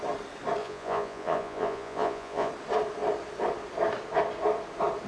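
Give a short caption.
Narrow-gauge (760 mm) steam locomotive approaching.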